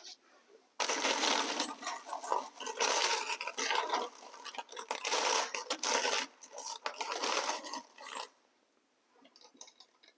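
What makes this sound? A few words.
coins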